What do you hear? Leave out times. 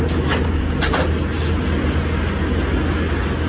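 Steady low rumbling noise.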